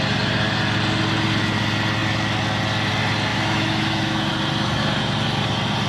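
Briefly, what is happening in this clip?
Exmark Turf Tracer 36-inch walk-behind mower's Kohler Command engine running steadily while mowing grass, its pitch holding even with only small rises and dips in level.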